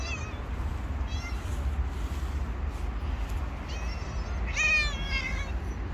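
A cat meowing about five times in short, high-pitched calls, the longest and loudest one about four and a half seconds in, over a steady low rumble.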